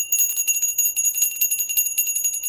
Sound effects > Objects / House appliances
BELLHand-Blue Snowball Microphone, CU Altar, Ringing Nicholas Judy TDC
An altar bell ringing.
lutheranism, saints-bell, sacryn, sance-bell, sanctus, ring, Blue-brand, roman-rite, altar, anglican, catholic-church, anglicanism, lutheran, Blue-Snowball, roman, bell, mass, sacring